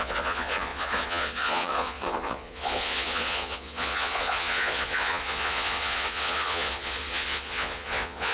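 Clear plastic wrap crinkling as it is handled and pulled off a candle tin, in uneven rustles with louder crinkles about one and a half seconds in and again near the end.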